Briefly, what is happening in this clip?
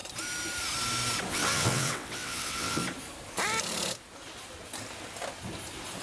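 Handheld power screwdrivers whirring in short repeated runs as screws are driven into steel concealed cabinet hinges, with metal parts clicking and clattering on a steel workbench.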